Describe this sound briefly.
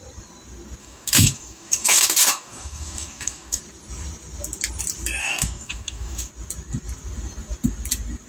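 Spring-loaded desoldering pump (solder sucker) snapping.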